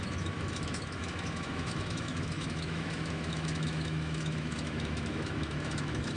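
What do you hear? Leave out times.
Vehicle engine running steadily while driving on a rough dirt road, heard from inside the cab, with many small rattles and knocks over the engine note.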